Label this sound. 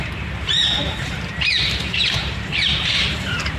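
animal calls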